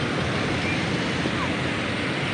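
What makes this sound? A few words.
road traffic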